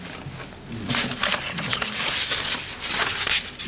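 Paper rustling and crinkling as pages are turned and shuffled on a lectern, with a few sharp crackles.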